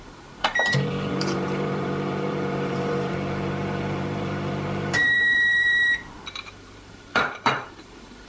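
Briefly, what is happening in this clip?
Microwave oven being started and run.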